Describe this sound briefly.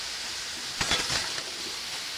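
Chunks of raw green jackfruit sizzling in hot oil in a metal wok, with a steady frying hiss.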